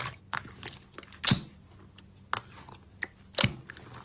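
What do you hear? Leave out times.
Pink slime squished and pressed by hands, with sharp pops and crackles of trapped air.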